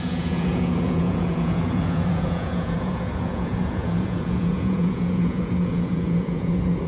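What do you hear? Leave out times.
Diesel multiple unit, a CrossCountry Class 170 Turbostar, with its underfloor diesel engines running in a steady low hum.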